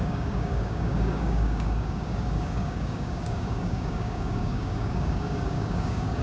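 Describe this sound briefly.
Bombardier T1 subway train running along the station platform as it slows to stop, heard from inside the front car.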